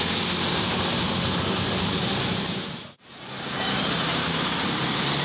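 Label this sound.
street noise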